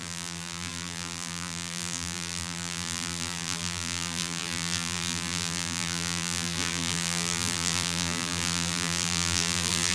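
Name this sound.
rain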